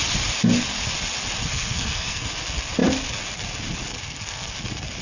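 Snow melting on the hot galvanized sheet-metal top of a homemade wood-burning tent stove, sizzling with a hiss that slowly fades; the sizzle shows the surface is hot enough to boil water. Two sharp knocks cut through it, the louder about half a second in and another about three seconds in.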